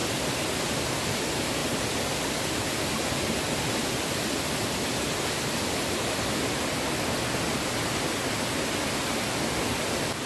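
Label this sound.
water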